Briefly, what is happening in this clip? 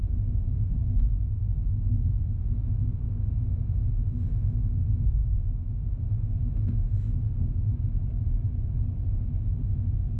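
Steady low rumble of a car's engine and tyres heard from inside the cabin while driving on city streets, with a faint steady hum.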